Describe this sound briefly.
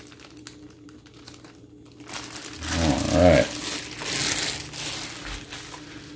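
Clear plastic wrapping crinkling as it is pulled off a frozen roast, in two spells.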